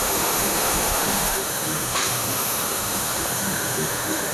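Battery-powered 12-volt knapsack sprayer running, its electric pump driving a fine mist out of the brass nozzle: a steady hiss of spray over a low pump hum, with one brief click about two seconds in.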